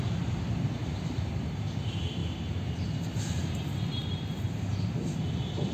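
Outdoor ambience: a steady low rumble, with faint high chirps twice, near the middle and near the end.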